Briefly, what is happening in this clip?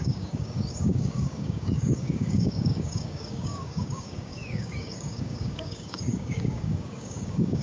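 Insects chirping in a fast, even pulsing rhythm, with a few short scattered chirps and low rustling underneath.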